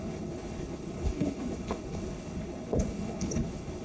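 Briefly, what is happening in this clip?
Gloved hands handling and shaping sticky cookie dough.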